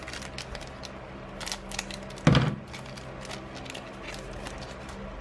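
Foil wrapper of a Magic: The Gathering Crimson Vow set booster pack crinkling and crackling in the hands as it is handled, with one dull knock about two and a half seconds in.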